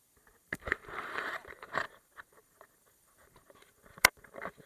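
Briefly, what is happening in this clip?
Handling noise on a camera: fabric rustling and scraping against it, with scattered clicks.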